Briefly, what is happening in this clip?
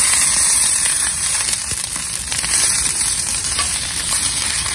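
Tomatoes and serrano chilies charring in olive oil on a Blackstone flat-top griddle: a steady sizzle with a few sharp crackles.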